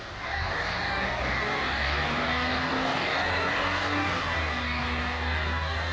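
Diesel engine of a 1996 Scania L113 bus pulling away and accelerating, heard over street traffic; it gets louder about half a second in, its engine note climbing, breaking briefly a little past halfway, then running on.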